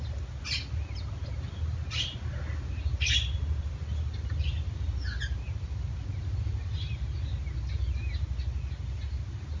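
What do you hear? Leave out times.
Birds chirping outdoors.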